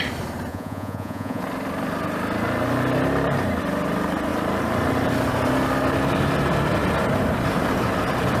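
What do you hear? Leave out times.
Yamaha XTZ 250 Lander's single-cylinder engine accelerating.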